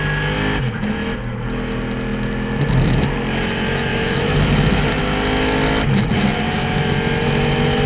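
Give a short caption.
Trans Am TA2 race car's V8 engine, heard from inside the cockpit, running hard through the gears.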